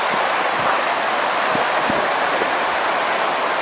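Steady hiss of ocean surf washing onto a sandy beach, with a little wind on the microphone.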